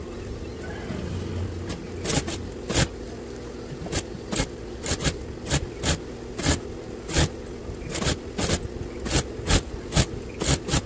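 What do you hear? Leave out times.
Juki industrial sewing machine running.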